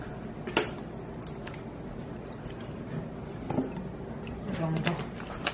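Lemon-lime soda poured in a thin stream from a bottle into a glass of makgeolli, with a couple of sharp light clicks, one at the start and one about half a second in. A short hum of voice comes near the end.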